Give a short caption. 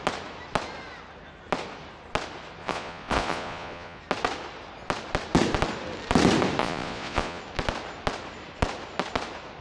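Fireworks display.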